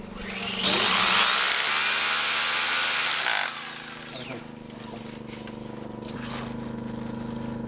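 Hammer drill boring into rock for about three seconds, spinning up about half a second in and winding down around three and a half seconds in. It is drilling a hole to set an anchor bolt for rigging a rope descent.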